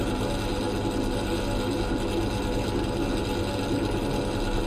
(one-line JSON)
{"title": "Lörick, Düsseldorf, Deutschland - Düsseldorf, Wevelinghoferstr, kybernetic art objects", "date": "2015-04-25 21:29:00", "description": "The sound of kybernetic op art objects of the private collection of Lutz Dresen. Here no.04 another small box here with a rotating fine line geometric form illumintaed with black light.\nsoundmap nrw - topographic field recordings, social ambiences and art places", "latitude": "51.25", "longitude": "6.73", "altitude": "36", "timezone": "Europe/Berlin"}